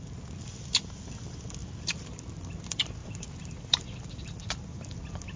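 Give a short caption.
Open wood fire crackling.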